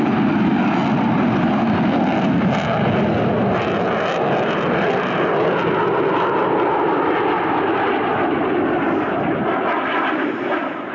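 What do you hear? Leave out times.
Lockheed Martin F-22A Raptor's two Pratt & Whitney F119 turbofans, a loud jet roar as the fighter climbs away from a low pass over the runway and banks around overhead.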